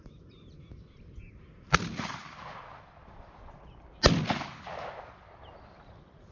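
Two 12-gauge shotgun shots about two seconds apart, each a sharp bang followed by a rolling echo that fades over a second or so.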